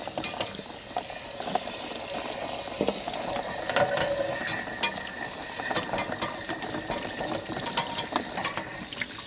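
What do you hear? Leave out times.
Water rushing and splashing steadily as a flushing wand sprays inside a Suburban RV water heater tank and runs back out of the open anode port, rinsing out loose scale.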